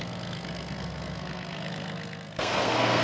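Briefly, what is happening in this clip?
IL-2 Sturmovik's Allison V-1710 V12 engine and propeller running steadily at idle.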